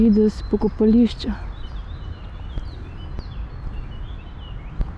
little island, river drava, melje - walking, reading poem
fragment from a reading session, poem Smetišče (Dubrište) by Danilo Kiš
this small area of land is sometimes an island, sometimes not, depends on the waters; here are all kind of textile and plastic pieces, hanging on branches, mostly of poplar trees and old willows, so it is a nice place to walk and read a poem from Danilo Kiš, ”Rubbish Dump"
Malečnik, Slovenia